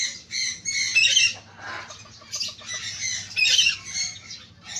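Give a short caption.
Mixed flock of birds chirping and squawking.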